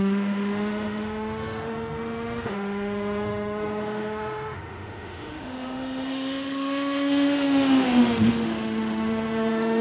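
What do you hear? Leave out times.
Nissan Primera GT BTCC Super Touring car's naturally aspirated 2.0-litre SR20DE four-cylinder, running at high revs up the hill with its intake note to the fore.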